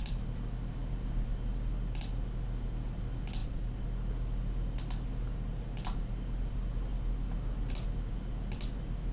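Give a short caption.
Computer mouse clicking: about ten short, sharp single clicks at uneven intervals, over a faint steady low hum.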